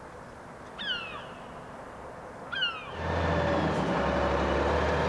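Two short falling calls from an animal, about a half and two and a half seconds in. Then, from about two and a half seconds in, the steady low engine note of a crane truck driving into the harbour square, much louder than the calls.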